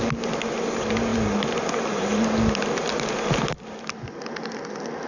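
Hornets buzzing on a rain-soaked sticky sheet, a wavering wingbeat drone that stops about two and a half seconds in. A few sharp ticks sound over a steady hiss; the loudest comes about three and a half seconds in, and after it the background is quieter.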